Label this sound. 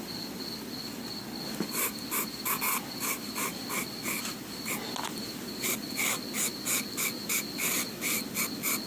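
drawing on paper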